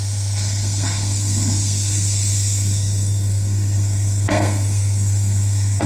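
Butter sizzling faintly in a frying pan over a steady low hum. A sharp metal clink about four seconds in and a lighter one near the end come from a ladle knocking against a saucepan.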